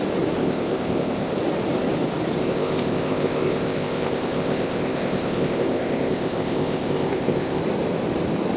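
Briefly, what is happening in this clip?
Fast-flowing river rushing steadily over rocks, a continuous low rushing with no breaks, with two thin steady high whines above it.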